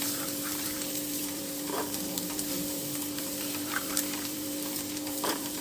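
Gas burner hissing steadily with a low hum under a clay pot of water and chopped vegetables heating up, with a few faint ticks.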